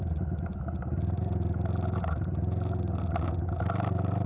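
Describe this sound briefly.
Motorcycle engine running while the bike rides over a rough gravel road.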